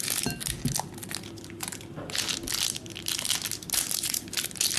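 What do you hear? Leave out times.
Plastic wrappers of Juzt Jelly sweets crinkling and tearing as they are unwrapped by hand, one sweet after another. A few single knocks.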